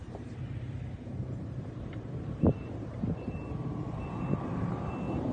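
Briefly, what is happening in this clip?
A hatchback car driven hard through a dirt slalom comes closer and grows louder.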